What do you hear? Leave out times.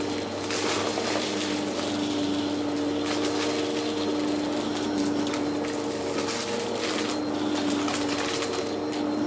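Bissell CleanView upright vacuum running on carpet, with a steady motor hum and scattered crackles and pops as it sucks up small crunchy debris.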